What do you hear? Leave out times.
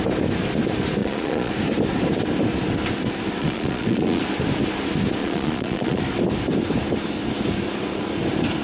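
Porsche Cayman's engine running at low speed as the car reverses slowly into a parking spot, with irregular crackles over the steady engine sound.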